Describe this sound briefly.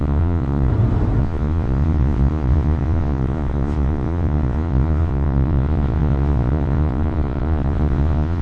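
A car driving, with a steady low drone of engine and tyre noise.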